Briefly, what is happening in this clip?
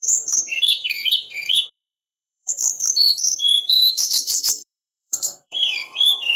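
Male brown-chested jungle flycatcher singing.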